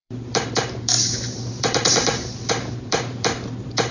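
A quick run of sharp, short clicks and taps, about three a second, over a low steady hum, starting a moment in after a brief dead silence.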